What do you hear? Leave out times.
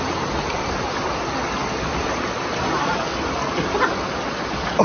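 Steady rush of flowing river water with light splashing from someone wading waist-deep.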